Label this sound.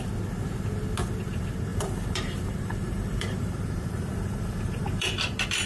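spoon and pot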